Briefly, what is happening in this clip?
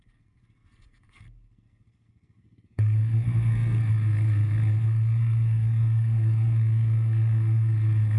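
ATV engine running under throttle, heard loud and close from a camera on the machine.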